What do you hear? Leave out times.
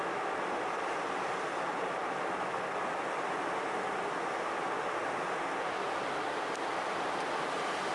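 Steady rushing of wind and sea water, an even, unbroken noise with no distinct waves breaking.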